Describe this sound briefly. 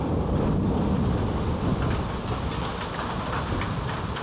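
Thunder rumbling over steady rain.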